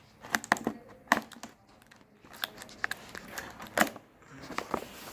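Scissors cutting and working at stiff plastic packaging: several sharp, irregular snips and cracks with crinkling between them, the scissors struggling to get through.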